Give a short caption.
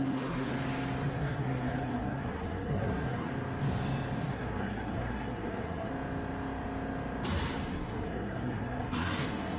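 Steady mechanical hum of an indoor ice rink, holding several constant tones.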